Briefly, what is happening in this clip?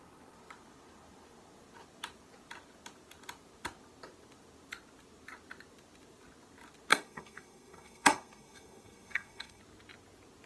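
Irregular light clicks and taps of a small hand tool turning a screw into a plastic litter box rim, with a few sharper knocks.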